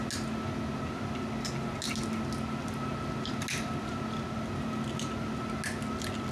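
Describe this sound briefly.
Snow crab leg shells being cracked and snapped apart by hand: scattered short, sharp cracks.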